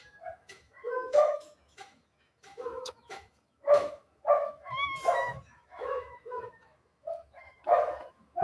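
A dog barking repeatedly, about a dozen short barks at an irregular pace, with one drawn-out, whining yelp about halfway through.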